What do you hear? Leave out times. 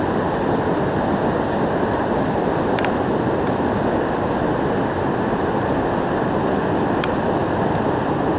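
Whitewater rushing steadily over the four-foot ledge drop of a Class III river rapid, a constant, even noise.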